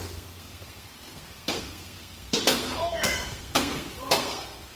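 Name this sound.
mat impacts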